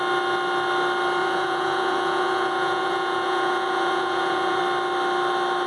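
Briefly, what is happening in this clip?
Ship's deck crane switched on, sounding a loud, steady tone at one unchanging pitch.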